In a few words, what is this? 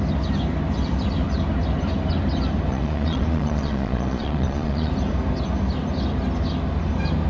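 engine drone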